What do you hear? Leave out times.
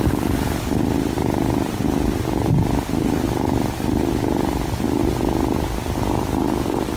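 Ragdoll kitten purring softly while being stroked, in regular pulses.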